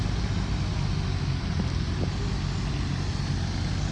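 Engine of a small Giant wheeled mini loader running steadily as the machine drives over loose dirt.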